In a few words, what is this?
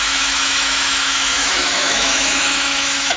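cordless drill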